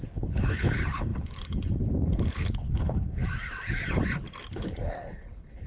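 Penn Slammer spinning reel cranked hard against a big fish, its gears whirring in repeated surges about a second apart as line is gained, over wind rumbling on the microphone.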